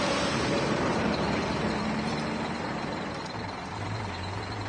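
Truck engine running as it tows a house on a wheeled dolly, with a steady low hum coming in about three and a half seconds in.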